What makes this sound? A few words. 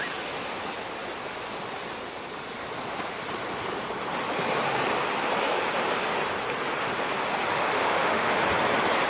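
ocean waves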